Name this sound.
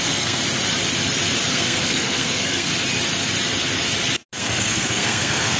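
ambient noise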